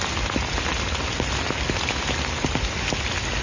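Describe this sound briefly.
Steady rain falling through trees onto wet fallen leaves, with scattered sharper drops landing at irregular moments.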